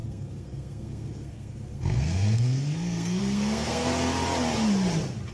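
Off-road SUV engine idling, then revving hard about one and a half seconds in as the vehicle tries to climb a rock ledge. The engine pitch climbs, holds, and drops away near the end, with a harsh rushing noise alongside the revving.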